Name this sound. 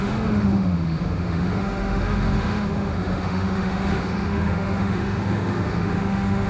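quadcopter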